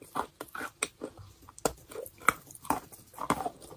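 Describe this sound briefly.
A person biting and chewing chalk: a continuous, irregular run of short, crisp crunches as the chalk breaks up in the mouth, with a few brief lulls.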